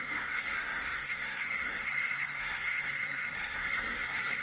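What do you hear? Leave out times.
Yamaha WR450F's single-cylinder four-stroke engine with an Akrapovic exhaust, riding hard on snow. The revs repeatedly climb and drop as the rider works the throttle and gears, over a steady hiss.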